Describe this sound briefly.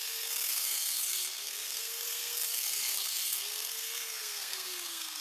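Angle grinder with an abrasive disc grinding a steel plate, its motor pitch rising and dipping as the pressure on the disc changes.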